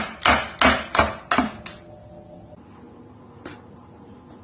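Kitchen knife chopping green chili peppers on a wooden cutting board: about five crisp strokes, roughly two and a half a second, stopping two seconds in. After that it is quiet apart from two faint taps.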